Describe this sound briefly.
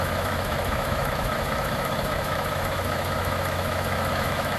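Truck's diesel engine running steadily while the tipper trailer's body is slowly raised on its hydraulic ram.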